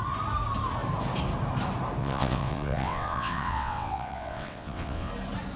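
A siren wail that rises and falls twice, over the steady low rumble of a running fairground waltzer.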